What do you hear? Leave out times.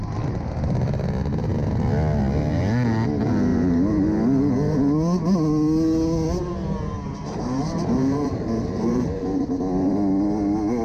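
Motocross dirt bike engine heard from on the bike, revs climbing and dropping again and again as the rider accelerates, shifts and backs off around the track.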